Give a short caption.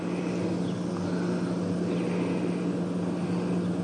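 Outdoor ambience.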